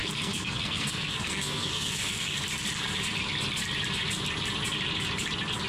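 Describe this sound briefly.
Steady roar of a commercial gas wok burner running at full flame, with the kitchen's ventilation running alongside.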